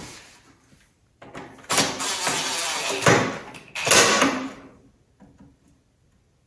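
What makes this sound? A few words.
spray can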